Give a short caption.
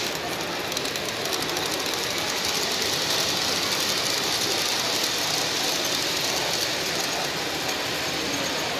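Model train running along a layout's track: a steady rolling noise with fast, fine clicking of wheels on the rails.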